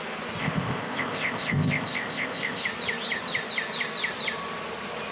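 Honeybees buzzing close past the microphone in three brief passes, the loudest about one and a half seconds in. Behind them a rapid run of high repeated chirps, about four a second, from about one to four and a half seconds in.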